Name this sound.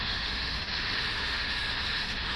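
mooring winch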